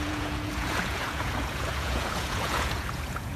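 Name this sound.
waves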